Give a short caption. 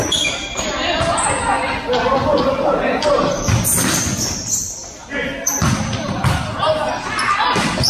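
Futsal ball kicks and bounces echoing in a large indoor hall, with players calling out.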